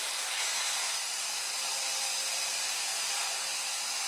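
Steady, even hiss of water running from a garden hose left on, with a faint constant hum underneath.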